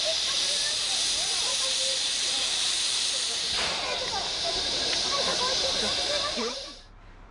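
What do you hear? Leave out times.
Steam locomotive standing at the platform, venting steam with a loud, steady hiss.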